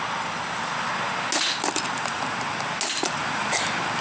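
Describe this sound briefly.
Hammer striking a combination lock on a folding card table: a run of sharp, irregular knocks.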